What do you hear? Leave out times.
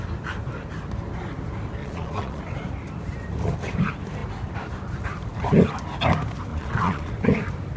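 Two dogs play-fighting, with a run of short dog vocalisations over a low outdoor rumble.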